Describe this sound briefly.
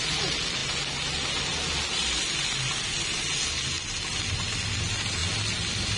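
Chicken pieces and a marinated whole fish sizzling steadily on a ridged grill pan, with a low rumble underneath.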